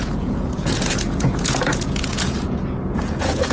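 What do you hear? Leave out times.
Small clear plastic bag crinkling and rustling as it is handled, with some rummaging in a cardboard box.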